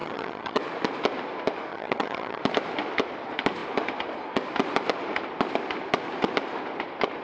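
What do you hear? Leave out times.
Aerial fireworks bursting overhead.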